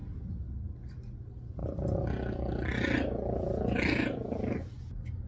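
Yorkie Biewer puppy growling for about three seconds, starting about two seconds in, as he resists being combed for knots. A steady low hum runs underneath.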